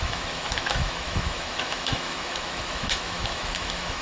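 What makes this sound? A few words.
bolt tightening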